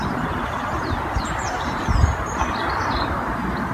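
Several small birds chirping and singing, short quick whistled notes and sweeps, over a steady background rush of outdoor noise, with a brief low thump about two seconds in.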